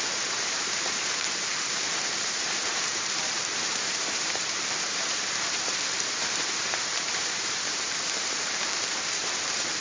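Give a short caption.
Steady soft rain: an even hiss of many small drops falling, with a few slightly louder single drops standing out now and then.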